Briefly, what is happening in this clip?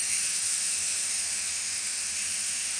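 High-pressure foam lance spraying snow foam onto a van.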